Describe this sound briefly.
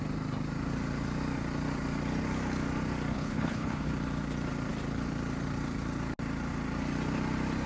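Four-wheeler (ATV) engine running at a steady pace under load as it tows a wrecked riding lawn mower on straps.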